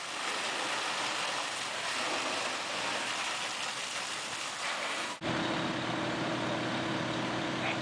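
Fire hose streams spraying water onto burning wreckage, a steady rushing hiss. About five seconds in it cuts off abruptly and a fire engine's motor takes over, running steadily with a low, even hum.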